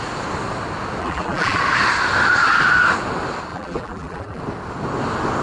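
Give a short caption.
Car tyres screeching as they slide on a slippery wet road.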